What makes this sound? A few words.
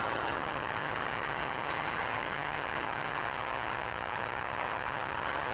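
bird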